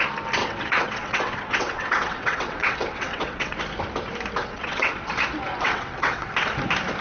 158 Tudor Road - Clapping In Support Of NHS Workers 8pm - 02.04.20, Tudor Road, Hackney, London.
The whole country went outside at 8pm this evening (and the same time last Thursday) to clap and make some noise in support of workers in the National Health Service. With many thanks and love to all who are risking their own health and lives to take care of those amongst us who are sick during this time of Pandemic.